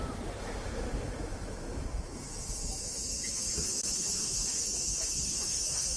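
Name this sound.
cicada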